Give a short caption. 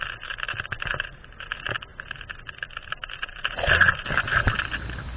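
Wind rushing and buffeting over a paraglider pilot's camera microphone in flight, gusty.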